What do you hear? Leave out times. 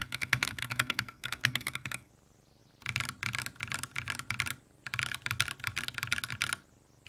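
Fast, continuous typing on a 60% mechanical keyboard with Akko V3 Cream Blue tactile switches in an aluminium case and plate, each keystroke a clack.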